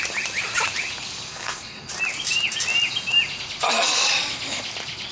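Outdoor yard ambience with a bird calling in short, quick repeated chirps, two runs of them, and a brief loud rushing noise about four seconds in.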